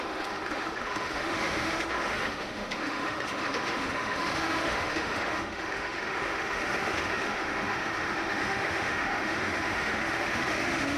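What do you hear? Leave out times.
Homemade electric mini tractor running steadily while pulling a trolley loaded with children. It makes a continuous engine-like running sound with a steady whine.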